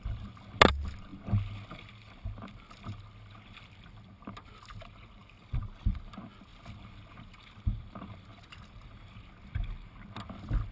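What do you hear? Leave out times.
Choppy water splashing and slapping against a sea kayak's hull.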